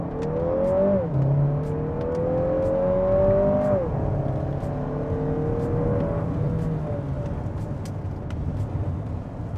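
Lexus NX350's 2.4-litre turbocharged four-cylinder engine at full throttle from a standstill, heard from inside the cabin. Revs climb and drop in pitch at about one and four seconds in as the automatic gearbox shifts up, then rise more slowly and fade.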